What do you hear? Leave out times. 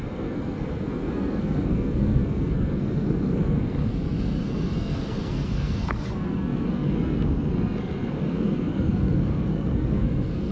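Steady low rushing rumble of water pouring through a dam spillway, with wind buffeting the microphone.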